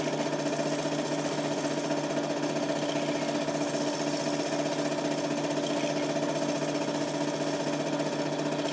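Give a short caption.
Super 8 film projector running, a steady motor hum with the fast, even clatter of the film transport.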